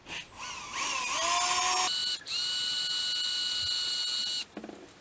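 Electric drill with a small bit, drilling out an already-tapped but not through-drilled boost port for the wastegate line. The motor spins up with a rising whine and runs steady, breaks off briefly, then runs again at a higher steady pitch and stops suddenly.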